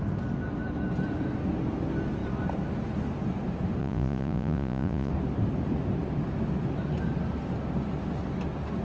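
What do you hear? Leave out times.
Steady in-cabin driving noise of a petrol car moving slowly on a rain-soaked street: engine and tyres on wet tarmac, with rain on the car.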